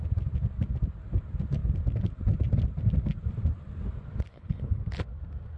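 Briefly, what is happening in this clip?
Wind buffeting the microphone over the road noise of a moving car: a gusty low rumble with a few sharp clicks.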